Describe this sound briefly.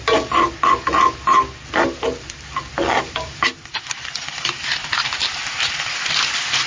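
Butter and garlic sizzling in a cast iron pan under mussels and shrimp.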